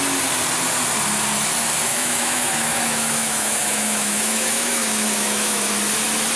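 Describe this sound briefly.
John Deere pro stock pulling tractor's turbocharged diesel engine running at full throttle while it drags a weight-transfer sled, loud and steady.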